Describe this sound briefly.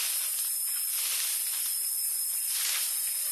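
Loud, steady high-pitched insect drone, typical of cicadas, with a thin steady tone running under it and scattered short clicks or rustles.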